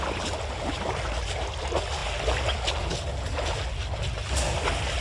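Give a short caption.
Elephants and a swimming elephant calf splashing and sloshing water in a waterhole, with irregular splashes over a steady low background rumble.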